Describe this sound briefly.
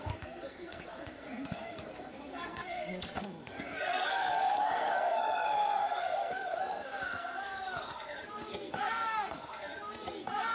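Volleyballs being hit in warm-up drills, with repeated sharp smacks of hands on the ball, over the voices of a large crowd.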